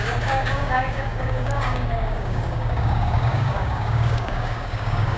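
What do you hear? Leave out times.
Yamaha R15's single-cylinder engine running steadily with a low drone.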